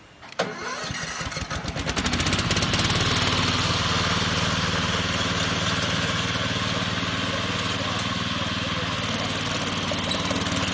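A 16 HP petrol engine on a remote-control tracked mower, electric-started: a short click, then it catches about half a second in, picks up over the next two seconds and settles into steady running.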